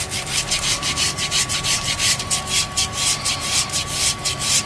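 Cooled boiled potato being grated on a small fine hand grater: quick, even rasping strokes, several a second.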